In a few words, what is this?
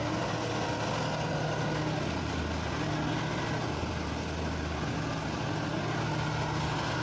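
tiller engine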